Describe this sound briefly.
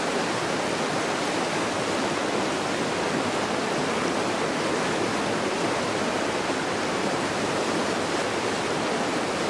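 Steady rushing of a fast-flowing river over its gravel bed, an even wash of water noise that does not change.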